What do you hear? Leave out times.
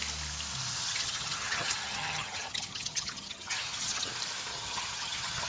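Water from a handheld sink sprayer running steadily over a shaved scalp and splashing into a shampoo basin.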